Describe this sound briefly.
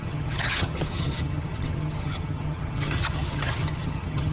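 Thin postcard-paper art cards being handled and flipped through: several short, soft paper rustles and slides.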